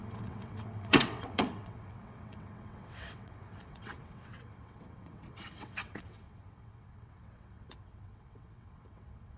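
A car door being opened: two sharp clacks of the handle and latch, about half a second apart, then a few fainter clicks, over a steady low hum.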